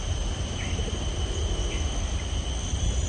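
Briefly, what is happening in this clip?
Steady, high-pitched drone of insects holding several tones at once, with a few short chirps scattered through it and a constant low rumble underneath.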